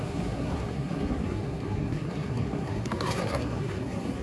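Steady rush of river water, with light splashing about three seconds in from hands and an Atlantic salmon held at the surface for release.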